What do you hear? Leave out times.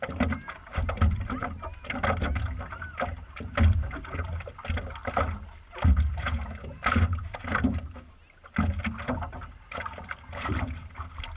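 Water lapping and slapping irregularly against a stand-up paddleboard and the paddle dipping, picked up by a GoPro mounted on the board's deck, with a steady low rumble underneath.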